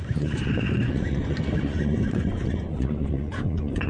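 Wind buffeting the microphone over open water, a steady low rumble, with a few light clicks.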